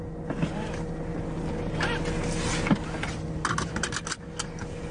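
Car engine idling, heard inside the cabin as a steady low hum. From about three and a half seconds in, a seatbelt is pulled across and buckled, giving a few short clicks and rustles.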